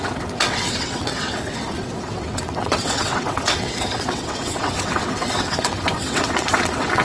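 Yogurt-and-buttermilk potato curry bubbling in a wide metal pan as a metal spatula stirs through it, with a few sharp knocks of the spatula against the pan.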